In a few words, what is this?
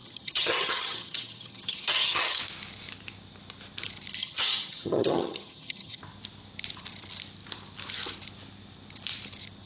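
duct tape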